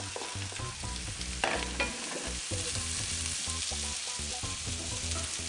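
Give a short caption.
Diced tomatoes sizzling in hot olive oil in a frying pan as they are stirred, a steady frying hiss.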